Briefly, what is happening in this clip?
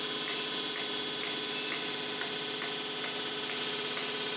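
Class 318 electric multiple unit rolling slowly into the platform and coming to a stop.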